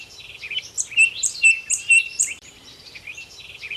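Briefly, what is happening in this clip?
Nightingale singing in three long phrases with short pauses between them. Each phrase begins with quick repeated high notes, breaks into a fast run of clicks and falling notes, and ends on a sharp, loud high note.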